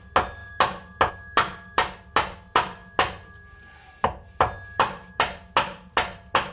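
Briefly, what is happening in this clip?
Hammer blows on a wrench seated on a seized 17 mm axle-bushing bolt nut.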